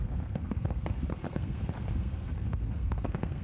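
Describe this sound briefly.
Aerial fireworks shells bursting in a rapid, continuous barrage of bangs and crackles, over heavy wind rumble on the microphone.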